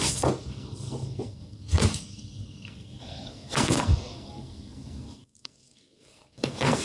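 Sharp cracks and smacks from a barber's head, neck and back massage, about six in all, over a low room hum. The loud crack about three and a half seconds in comes as the head is twisted by the chin: a neck crack. The sound cuts out abruptly twice.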